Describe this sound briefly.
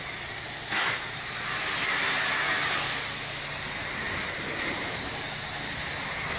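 Carpet-cleaning extraction wand pulling air and water through its vacuum head as it is stroked across carpet: a steady rushing hiss, with short, louder whooshes several times.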